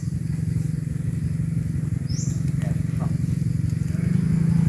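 A small engine runs steadily with a low pulsing hum, getting louder about four seconds in. A short high rising chirp sounds twice, about two and a half seconds apart.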